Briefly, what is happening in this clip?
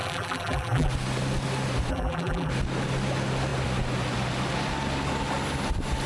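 A small river boat's motor running steadily under way, over a constant hiss of water and wind.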